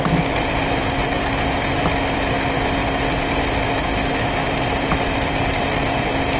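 Steady low hum and hiss of background room noise, with a few faint clicks.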